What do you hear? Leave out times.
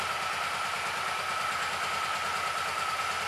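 Suzuki Boulevard C50T's 805 cc V-twin engine idling steadily, with a steady high whine running over the low rumble.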